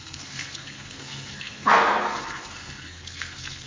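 Water running from a faucet into a sculpted granite sink while hands are rubbed and rinsed under the stream, with small splashes and one sudden louder splash about two seconds in.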